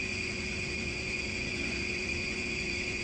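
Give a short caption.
Steady background hum with a constant high whine, the room tone of a large gymnasium; no drill movements or rifle handling are heard.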